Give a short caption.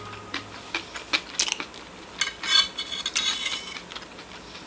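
Light clicks and small rustles of chopsticks handling boiled pork and seasoned radish kimchi on a slate plate.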